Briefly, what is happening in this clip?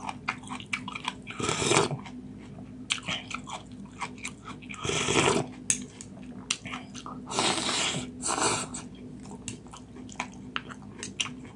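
A person eating rice-noodle soup.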